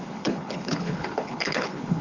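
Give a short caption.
Irregular clanks, clicks and knocks of a stove being stripped by hand for scrap, its sheet metal and parts handled as the wiring is pulled out.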